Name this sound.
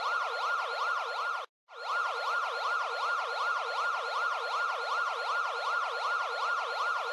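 ambulance siren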